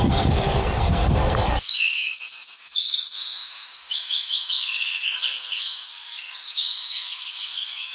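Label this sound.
bird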